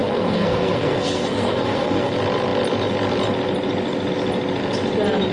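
A steady machine hum with a few constant tones running through it, unchanging throughout.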